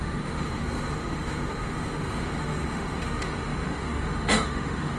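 Steady low hum and rumble of room background noise, with one brief sharp noise about four and a half seconds in.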